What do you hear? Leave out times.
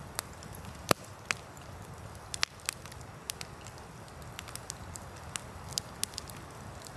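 Wood campfire burning, crackling with irregular sharp pops and snaps, a few of them much louder than the rest, over a steady low rush.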